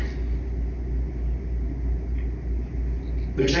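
Steady low rumble in the room during a pause in a man's talk; his voice comes back near the end.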